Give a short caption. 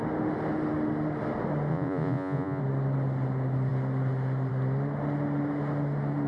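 A jet ski's engine runs hard at speed with the rush of spray and wind.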